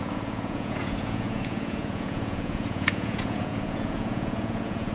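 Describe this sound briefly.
A steady low rumble under insects chirping in short, repeated high trills.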